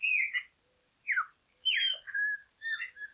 Soundscapes > Nature
This soundscape was captured within the Cerrado biome in central Brazil. The recording highlights the region's rich biodiversity, evidenced by the presence of many birds concentrated in a single tree. The audio underwent post-production in Audacity to eliminate wind interference and the corona noise emanating from a high-voltage power line. - Recording date: May 15, 2025 - 09:00. Autumn. - Recorder: Zoom, model H1N - Luziânia, State of Goiás, Brazil - 16° 16' 54'' S; 47° 36' 15'' W. Citation: ARAUJO, R. L., The Cerrado biome: an exceptional concentration of birds in a single tree.